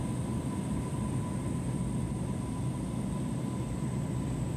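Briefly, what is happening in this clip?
Steady drone of a light single-engine plane's piston engine and propeller, heard from inside the cabin, with rushing air noise and a thin steady high whine above it.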